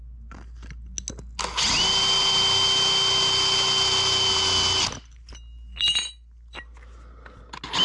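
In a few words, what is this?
electric drill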